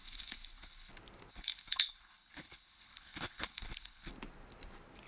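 Plastic shrink wrap on a boxed DVD set being cut open by hand: faint crinkles and small clicks, with one sharp snap about one and a half seconds in.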